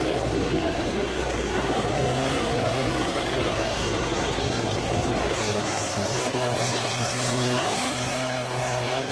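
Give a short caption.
Big diesel engine of a pulling truck running hard under load, dragging a weight sled, with a deep steady note.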